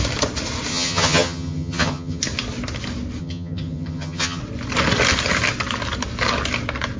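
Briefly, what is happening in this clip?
Clear plastic bag crinkling and rustling as a camshaft is pulled out of it, in uneven bursts with sharp crackles.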